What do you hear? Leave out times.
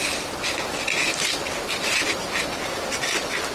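Plastic spatulas scraping across the chilled metal plate of an ice-roll maker and through crumbs of frozen sherbet.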